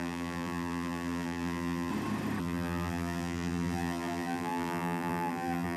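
Off-road 4x4's engine running steadily, with a thin whine that wavers slowly up and down in pitch.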